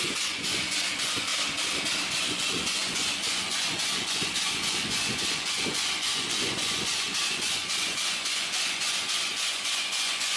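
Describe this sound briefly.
Air-operated double-diaphragm pump cycling steadily while pumping waste oil.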